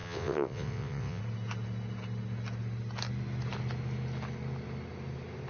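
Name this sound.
car engine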